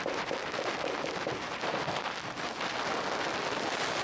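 Dry-erase marker writing and drawing on a whiteboard: a busy run of scratchy taps and strokes, with a few short squeaks in the first second and a half.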